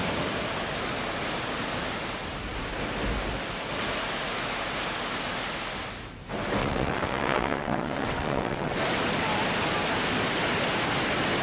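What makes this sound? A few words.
floodwater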